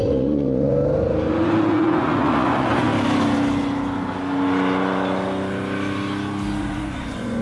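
Classic Porsche 911's air-cooled flat-six engine accelerating on the road. Its note climbs, drops and climbs again several times, with a rush of noise in the middle as the car goes by.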